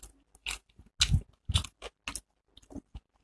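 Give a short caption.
Close-up chewing of a mouthful of rice and fried onion pakora.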